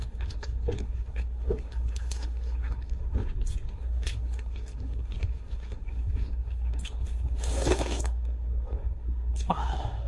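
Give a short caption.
Close-up chewing and crunching of yeolmu naengmyeon, cold buckwheat noodles with crunchy young radish kimchi.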